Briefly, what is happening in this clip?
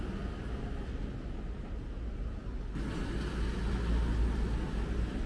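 Road traffic: a large truck's engine running as it drives off through an intersection.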